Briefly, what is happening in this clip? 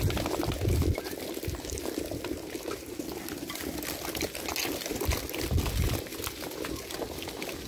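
A flock of sheep walking along a dirt track: faint, scattered patter of hooves on the dry ground.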